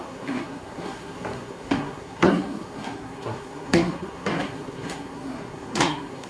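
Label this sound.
footsteps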